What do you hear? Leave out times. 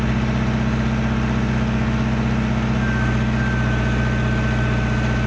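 Case IH 4230 tractor's diesel engine running steadily while it powers a hydraulic post driver that is struggling to lift its hammer.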